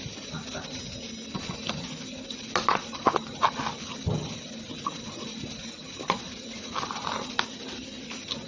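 Chewing and mouth sounds of someone eating close to the microphone, broken by a few sharp clicks or crunches, the loudest cluster about three seconds in and another single one a little past six seconds.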